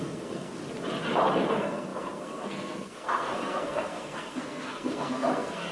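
Bowling alley noise: bowling balls rolling and pins crashing, in several noisy surges, the loudest about a second in.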